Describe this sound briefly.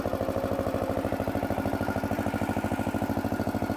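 Two-wheel power tiller's single-cylinder diesel engine running steadily under load as it ploughs through flooded paddy mud.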